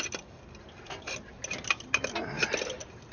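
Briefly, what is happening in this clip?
Irregular metallic clicks and clinks of hand tools and parts being handled in a truck's engine bay.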